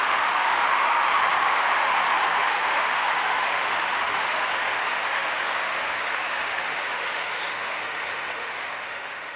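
Steady, dense rushing noise with a few faint high chirps, tailing off near the end.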